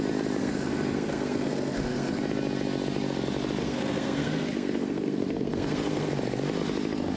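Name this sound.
chainsaw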